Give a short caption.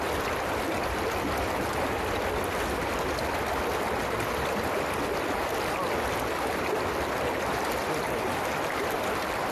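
Creek water flowing: a steady, even rush of running stream water, with a few faint ticks.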